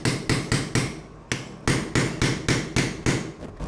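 Surgical mallet striking a metal impactor, driving a cementless knee-prosthesis component into the bone during a total knee replacement: about four sharp, ringing metal strikes a second, a short pause about a second in, then a second run of strikes.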